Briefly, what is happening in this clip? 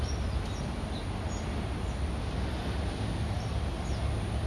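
Steady low rumble of road traffic, with about a dozen short, high chirps scattered through it.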